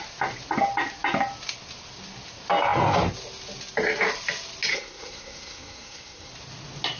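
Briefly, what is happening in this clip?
Food frying in a stainless steel wok, with a cooking utensil clicking and scraping against the pan many times over a faint sizzle.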